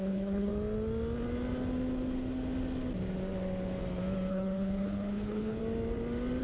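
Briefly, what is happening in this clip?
Sport motorcycle engine running under way, its pitch slowly rising and falling with the throttle over a steady rush of wind.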